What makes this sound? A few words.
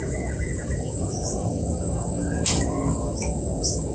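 insects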